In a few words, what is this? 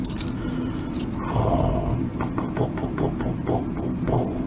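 soldering work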